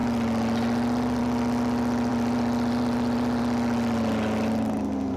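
Holden 253 V8 engine in a grey Ferguson tractor, running loud and steady under load while working the ground. Near the end its note dips lower.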